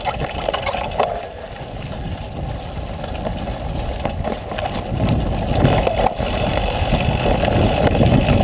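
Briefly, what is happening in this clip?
Wind rumbling on a bicycle-mounted camera's microphone while the bike rattles over a rough dirt road, with tyre noise and scattered knocks.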